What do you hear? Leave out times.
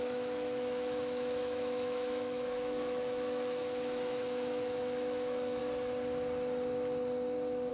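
The Parker hydraulic system of a CNC four-roll plate bending machine, running with a steady whine of several tones while the hydraulic side supports move.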